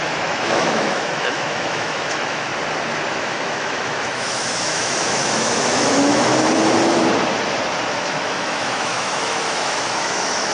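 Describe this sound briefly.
Diesel semi-truck engines running as tractor-trailers manoeuvre, a steady mix of engine and traffic noise.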